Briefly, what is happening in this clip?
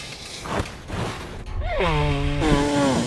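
A person blowing their nose hard into a tissue.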